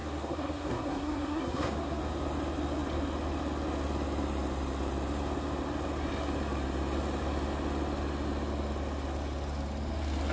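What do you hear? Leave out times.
Diesel engine of a CAT tracked hydraulic excavator running steadily, its loudness rising and falling as it digs soil and swings loaded buckets over to a dump truck.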